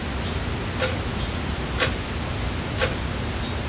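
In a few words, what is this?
clock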